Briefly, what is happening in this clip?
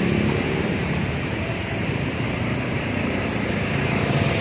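Motor scooters riding along a narrow lane.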